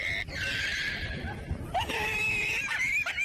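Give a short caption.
Loud, high-pitched human screams: a short shriek, a harsh rasping burst.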